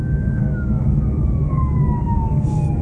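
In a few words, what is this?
siren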